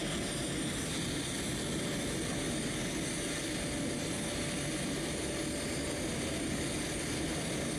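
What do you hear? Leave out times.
Steady jet-turbine whine over a dense rumble from a parked Boeing 737-300 on the ramp, typical of its auxiliary power unit running while the main engines are off.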